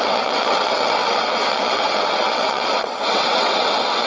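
Steady loud hiss of static from a Sony ICF-2001D shortwave receiver's speaker, tuned to a frequency with no station on it, with a brief dip about three seconds in.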